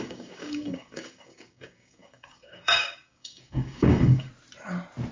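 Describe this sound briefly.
Metal spoon and fork clinking and scraping on a ceramic plate of stir-fried noodles while eating, in many short, irregular clicks.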